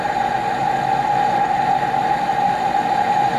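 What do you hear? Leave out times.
Victor lathe running under power, turning a spray-welded motor shaft with a carbide insert.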